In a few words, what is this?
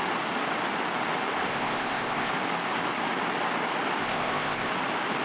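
water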